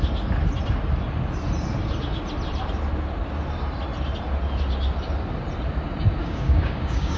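Small birds chirping over a steady low rumble, with a couple of soft low thumps near the end.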